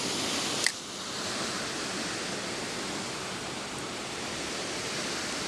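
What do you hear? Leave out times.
River water rushing steadily over rocks.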